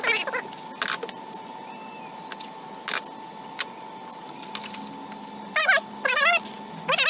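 Blue painter's tape pulled off the roll, squealing in two short, wavering bursts near the end, after a couple of sharp clicks earlier on.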